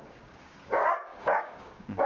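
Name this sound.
puppy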